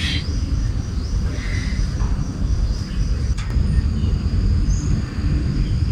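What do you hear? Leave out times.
Outdoor garden ambience: a steady high-pitched insect drone over a low rumble, with a few short high chirps and one or two faint clicks.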